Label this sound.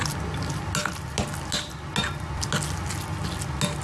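spoon stirring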